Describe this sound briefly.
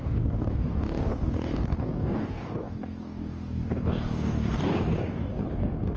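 Dirt bike engine heard close up from the rider's helmet, revving up and down repeatedly as the bike is wheelied and ridden through traffic.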